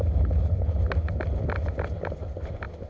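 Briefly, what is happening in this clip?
Footsteps of several people running on a dirt track.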